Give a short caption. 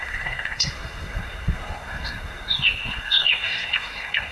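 Songbirds singing and calling: quick trills and runs of short high chirps, one after another in several different patterns, over a low rumble.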